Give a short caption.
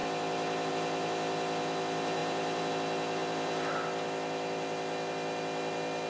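Steady electrical hum of a CNC pen-drawing machine's motors while it draws, with a few faint ticks.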